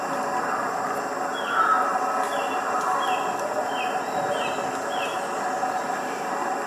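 A bird calls a series of six short, high notes, each falling in pitch, about two a second, starting about one and a half seconds in. A steady natural background hum runs underneath.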